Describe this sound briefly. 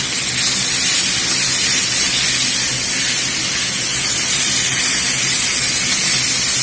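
Flour-dredged chicken thighs and drumsticks sizzling steadily in clarified butter in a skillet, browning skin side down as the fat renders out of the skin.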